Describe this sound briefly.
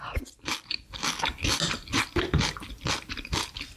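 Close-miked eating of soy-sauce marinated crab: crunching and chewing, with many short clicks and smacks.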